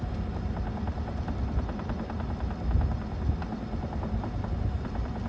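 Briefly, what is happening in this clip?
Wind rumbling and buffeting on the microphone outdoors, a low, uneven gusting noise.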